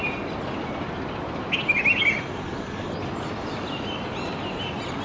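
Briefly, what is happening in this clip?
Himalayan bulbuls calling: short, scattered chirps.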